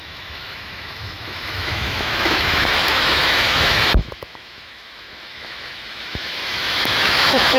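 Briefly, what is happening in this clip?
Heavy rain hissing down on a flooded street.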